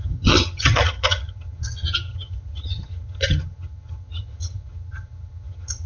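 A person chewing a mouthful of crispy chicken sandwich: short crunching and wet mouth clicks, densest about a second in, then scattered. A low steady hum runs underneath.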